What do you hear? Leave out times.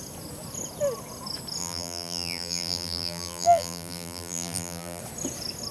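Outdoor insect chorus: insects chirping in repeated pulsing trains over a steady high-pitched whine, with scattered short bird chirps.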